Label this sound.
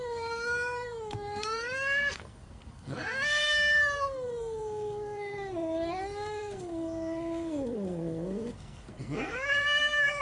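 cat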